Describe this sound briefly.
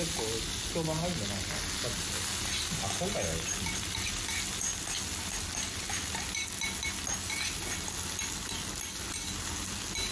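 Negiyaki batter with chopped green onions sizzling on a hot steel teppan griddle.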